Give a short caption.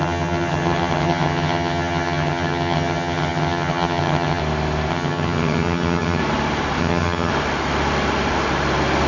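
Fiat Grande Punto 1.4's four-cylinder petrol engine heard from inside the cabin while driving.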